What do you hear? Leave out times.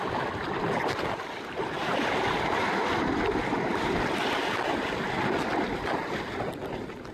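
Water splashing and sloshing around a wingfoil board, mixed with wind rushing over a phone microphone carried in a life-jacket pocket, with uneven knocks and rubbing.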